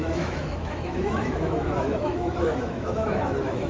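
Indistinct conversation: several people talking at the counter, over a steady low hum.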